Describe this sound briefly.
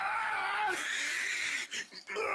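A person's voice screaming in a few long, high, held cries with short breaks between them, the war cries of a play fight acted out with toys.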